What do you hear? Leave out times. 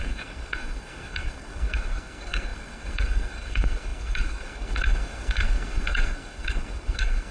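Footsteps of a hiker walking on a packed snow trail.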